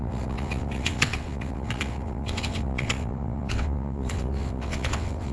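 Typing on a computer keyboard: a run of irregular key clicks, with a steady low hum underneath.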